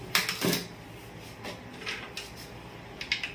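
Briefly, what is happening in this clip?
Kitchenware knocking on a stone countertop and a ceramic plate.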